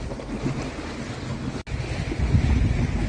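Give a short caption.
Gusty wind buffeting a phone microphone over the wash of the sea.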